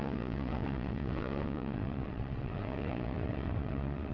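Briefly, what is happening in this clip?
Twin-engine wide-body jet airliner climbing out after take-off at full thrust.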